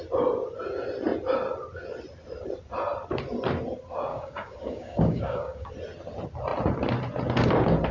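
A stiff cardboard card handled in the hands: irregular rustles and light knocks, with the loudest clatter about seven and a half seconds in as the card is flipped over.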